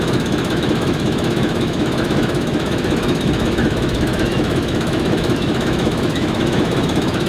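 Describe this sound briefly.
Two ALCO switcher locomotives, an S4 and an S7, their turbocharged six-cylinder 539T diesel engines idling steadily.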